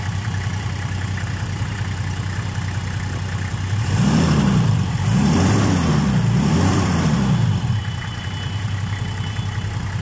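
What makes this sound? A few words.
diesel engine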